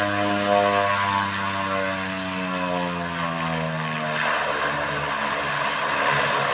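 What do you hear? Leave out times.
Thrush 510P agricultural plane's Pratt & Whitney PT6A turboprop running on the ground with the propeller turning.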